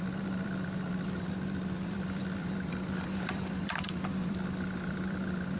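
A steady low electrical hum with a faint high steady whine above it, broken about three and a half to four seconds in by a few sharp clicks, the loudest a quick cluster of clicks.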